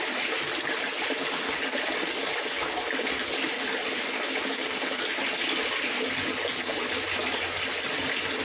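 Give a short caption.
Water pouring steadily into a koi pond, splashing and churning at the surface.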